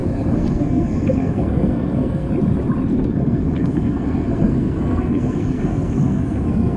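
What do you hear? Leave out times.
Bathtub water heard from under the surface: a steady, low, muffled water noise with no breaks.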